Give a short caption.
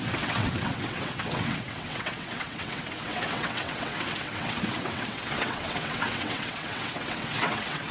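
Hail and heavy rain pelting a wet concrete yard: a dense, steady hiss dotted with many small sharp ticks of hailstones striking.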